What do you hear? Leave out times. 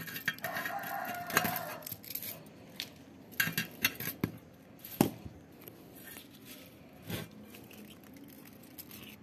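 Scattered metal clicks and scrapes of pliers working old aluminium winding wire out of an electric motor's stator slots.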